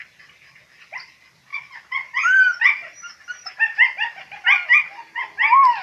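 Hunting dogs yelping and whining excitedly in quick, overlapping calls, some bending up and down in pitch, at a wild cat they have treed. The calls start about one and a half seconds in and continue steadily.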